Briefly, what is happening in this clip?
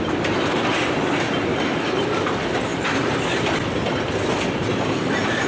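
Freight cars of a shoved transfer train, covered hoppers and tank cars, rolling past: steel wheels clattering over rail joints.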